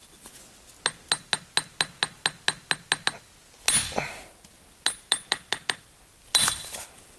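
Hammer striking a chisel held on a small paving sett: about ten quick, light, ringing metal taps, a heavier blow, then four more taps and a final heavy blow, the loudest. This is a sett being split along a marked line.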